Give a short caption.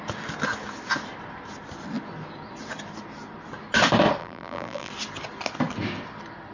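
A small cardboard box being opened by hand: a knife blade slitting the seal sticker.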